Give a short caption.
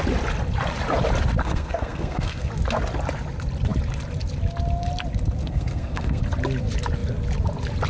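Shallow river water sloshing and trickling in a fine-mesh fishing net, with scattered small splashes.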